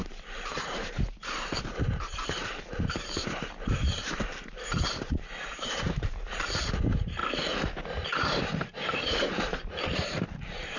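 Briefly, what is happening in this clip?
A person panting hard in a steady rhythm.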